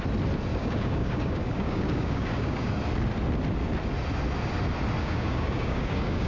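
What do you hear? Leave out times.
Motorcycle riding at speed: steady wind rush on the microphone over engine and road noise.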